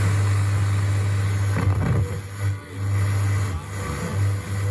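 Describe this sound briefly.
Tivoli Model Two radio and Tivoli subwoofer playing loud as the tuning knob is turned between stations: a noisy wash over a heavy, steady deep bass that dips briefly a few times.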